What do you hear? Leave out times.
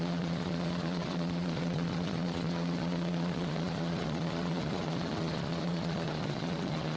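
Gyrocopter engine and propeller droning steadily in flight, loud and close.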